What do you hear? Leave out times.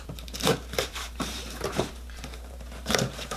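A cardboard shipping box being opened by hand: irregular tearing, crinkling and rustling of tape and packaging, with scattered sharp clicks and knocks.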